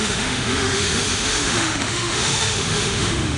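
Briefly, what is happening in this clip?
A procession of motorcycles, sport bikes and cruisers, riding slowly past one after another. Several engines rev up and ease off in overlapping waves, pitch rising and falling again and again.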